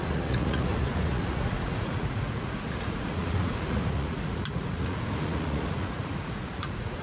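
Steady sea surf and wind, with a few small clicks as a gas canister is fitted to a portable canister camping stove. Near the end gas starts hissing out of the burner unlit, and the stove's piezo igniter begins clicking about twice a second.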